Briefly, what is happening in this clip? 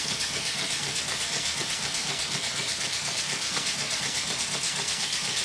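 Homemade vertical single-cylinder steam engine running fast near full throttle, its exhaust steam hissing out in a rapid, even beat. It is driving a belt-driven alternator.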